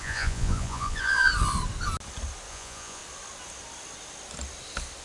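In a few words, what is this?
magpie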